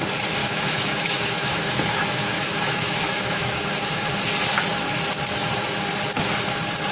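Mussels, shrimp, squid and mushrooms sizzling steadily in butter and olive oil in a frying pan as they are stirred with a spatula.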